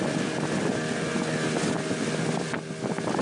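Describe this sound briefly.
Small outboard motor running at a steady speed, pushing a wooden fishing boat along, with wind buffeting the microphone in crackling gusts.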